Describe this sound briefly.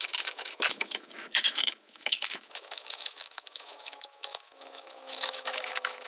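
Workshop handling noises from a taped wooden mold form box and a silicone mold being worked by hand: many sharp clicks and knocks with tearing and crinkling, fading to scattered small sounds.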